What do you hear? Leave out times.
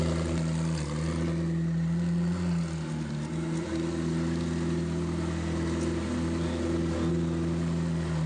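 McLaren P1 GTR's twin-turbo V8 idling steadily with a deep, even note that shifts slightly in pitch now and then.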